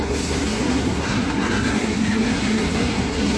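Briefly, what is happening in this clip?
A freight train's loaded, tarpaulin-covered open wagons rolling past close by, with a steady rumble of steel wheels on the rails.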